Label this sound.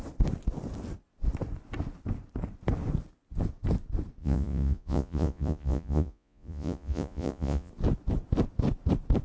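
hair scratching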